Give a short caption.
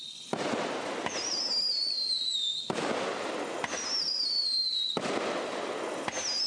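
Magnus 'Midnight Howling' fireworks cake firing a volley of whistling shots.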